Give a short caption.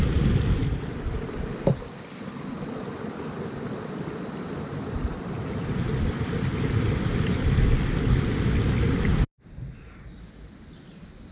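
Wind noise on the microphone mixed with a small stream trickling over stones.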